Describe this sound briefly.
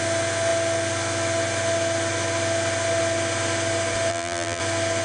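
Pro Light CNC milling machine running a program.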